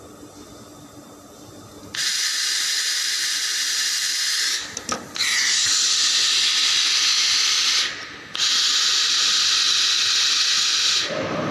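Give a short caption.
Battery-pack laser welding machine at work.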